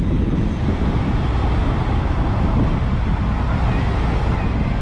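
Car driving slowly along a narrow lane: a steady low engine and road rumble.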